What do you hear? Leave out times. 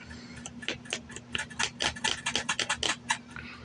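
Small plastic cosmetic bottles and caps being handled: many quick, irregular clicks and taps.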